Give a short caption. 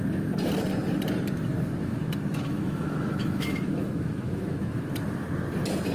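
An engine running steadily.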